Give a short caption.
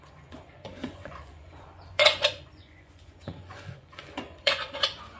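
Hands scooping minced chicken out of a stainless-steel mixer-grinder jar onto a steel plate: scattered soft knocks and scrapes against the metal.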